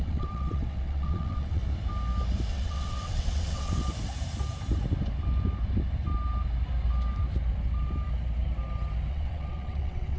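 Heavy diesel machinery running, with a reversing alarm beeping steadily about one and a half times a second over the deep engine rumble. A hiss rises for a couple of seconds midway.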